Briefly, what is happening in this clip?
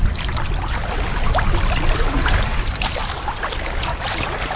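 Canoe paddle strokes and water trickling and lapping against a solo canoe's hull, with a low rumble on the microphone.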